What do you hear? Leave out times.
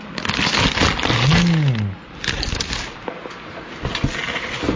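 Plastic courier pouch being torn open and rustled by hand: crinkly crackling in a few bursts.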